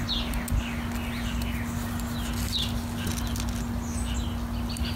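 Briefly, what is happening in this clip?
Backyard songbirds chirping faintly with short scattered calls.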